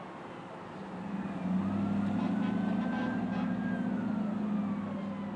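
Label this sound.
siren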